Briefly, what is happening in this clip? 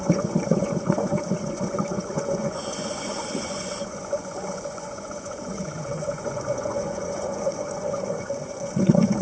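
Scuba diver breathing through a regulator underwater.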